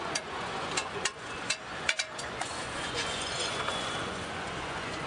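Metal spatula clicking and scraping against a large flat griddle (tawa) as a roti is worked and turned, with several sharp clicks in the first two seconds. Steady street traffic noise runs underneath.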